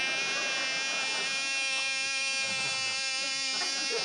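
Groan tubes sounding together as a steady, buzzy chord of several held tones; a lower tone stops near the end.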